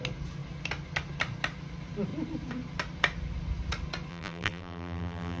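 Mallet tapping a carving chisel into a wooden figure: a dozen or so sharp, irregular taps over about four and a half seconds, stopping shortly before the end, over a steady low hum.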